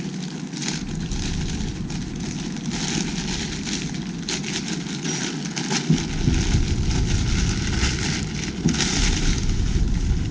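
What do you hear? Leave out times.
Plastic poly mailer bag crinkling and rustling in irregular bursts as it is torn open and handled by hand.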